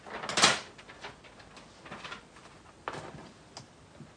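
Small handling noises at a work desk: a few short rustles and taps, the loudest about half a second in.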